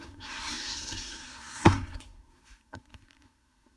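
Wooden watchmaker's tool chest being handled and closed: a second or two of rustling, sliding noise, then one sharp wooden thump about two seconds in, followed by two lighter knocks about a second later.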